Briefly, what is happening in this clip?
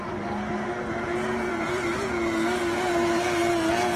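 Outboard motors of 50 hp tunnel-hull race boats running flat out: a high engine whine from several boats, its pitch wavering, growing louder as they come closer.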